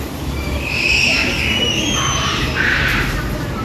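Birds calling: high whistled and chirping notes from about half a second in until near the end, over a low steady rumble.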